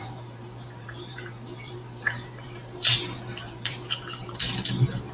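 Boiled shrimp shell being peeled by hand: scattered small crackles and clicks of the shell breaking and pulling away from the meat, coming closer together near the end.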